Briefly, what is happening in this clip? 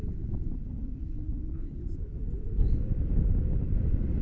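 Wind rushing over the selfie-stick camera's microphone during a tandem paraglider flight, a loud low rumble that swells and eases in long waves as the glider turns through the air.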